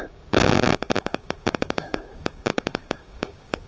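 A short rustle about half a second in, followed by a run of sharp, irregular clicks and crackles.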